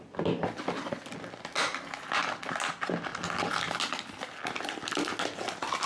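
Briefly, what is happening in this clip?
Blind-box toy packaging handled and opened by hand: a cardboard box and plastic capsule crinkling and crackling in irregular rustles and clicks.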